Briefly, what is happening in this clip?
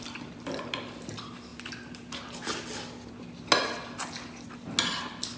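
Close-miked eating of mud crab with rice by hand: wet chewing, biting and sucking, with irregular clicks and cracks from the crab shell and fingers working on the plate. A steady faint hum runs underneath.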